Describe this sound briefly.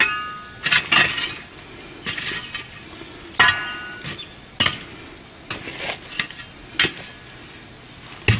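A steel shovel scraping and scooping hot coals and ash, clinking and clanking against a cast-iron camp oven lid and the bricks around the fire in irregular strikes, some with a short metallic ring. The coals are being heaped onto the oven lid to heat it from above.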